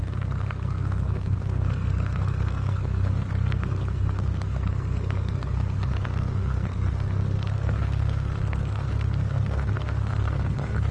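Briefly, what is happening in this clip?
Swaraj tractor's diesel engine running steadily as it drives a rotary tiller through a flooded, muddy rice paddy, a continuous low drone.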